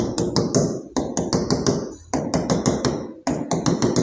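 A pen tapping quickly on an interactive display board as short dots are marked one after another: sharp taps several a second, in short runs with brief pauses between.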